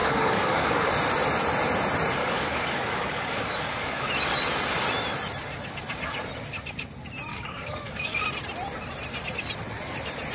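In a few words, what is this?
ocean surf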